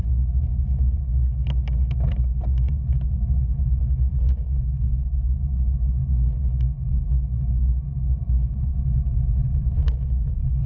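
Steady low engine rumble of a motor vehicle driving along a road, with a few sharp clicks one to two seconds in and another later on, and a faint high whine coming in near the end.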